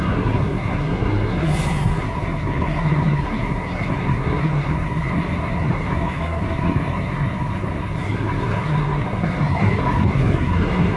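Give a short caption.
Truck engine running and tyres on worn asphalt, heard from inside the cab as a steady rumble.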